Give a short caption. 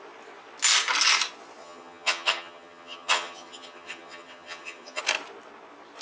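Sharp, irregular clicks and taps of metal tweezers and fingers working on a laptop's exposed plastic palmrest and its ribbon-cable connector latches.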